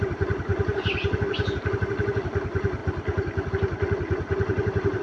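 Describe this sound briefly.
An engine idling steadily close by, most like a motorcycle's, with an even pulsing that never changes.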